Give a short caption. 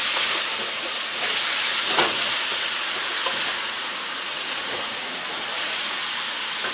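Bean sprouts and snap peas sizzling in a hot wok, stirred with a wooden spatula that scrapes and knocks against the pan now and then. The sizzle eases gradually.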